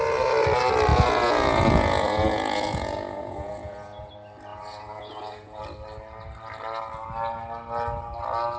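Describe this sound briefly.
Radio-controlled P-47 model plane's motor and propeller running in flight.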